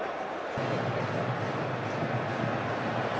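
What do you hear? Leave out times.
Stadium crowd at a football match.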